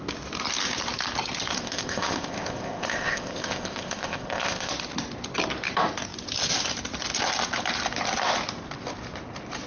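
Wrapper of a football trading-card pack being torn open and crinkled by hand, in irregular crackles with a few sharper snaps, the loudest near the end.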